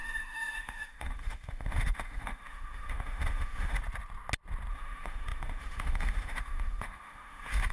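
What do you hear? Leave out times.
Mountain bike riding fast down a rough dirt trail, picked up by a camera on the handlebar: a steady low rumble of wind and tyres on the ground, with constant rattling clicks and knocks as the bike goes over rocks and bumps.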